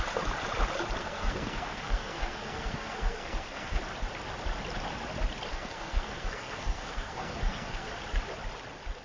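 Fast-flowing creek rushing in a steady hiss, with irregular low thumps of wind buffeting the microphone; it fades out near the end.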